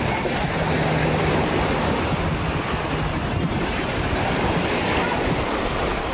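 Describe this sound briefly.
Storm surf: Black Sea waves breaking and surging against concrete beach slabs and throwing up spray. A loud, steady rushing that swells and eases with each wave.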